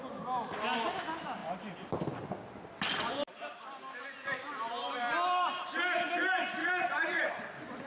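Men shouting across an outdoor football pitch, loudest in the second half. A single sharp thump of the ball being struck comes a little over one and a half seconds in, followed by a brief rush of noise that cuts off suddenly.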